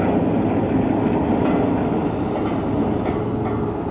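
Truck-mounted borewell drilling rig running: a loud, steady diesel-engine and machinery noise without a break.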